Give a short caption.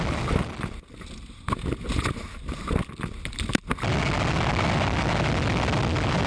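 Jet-engine exhaust blast roaring as it blows a car over and over across the grass, with heavy wind rush and rattling.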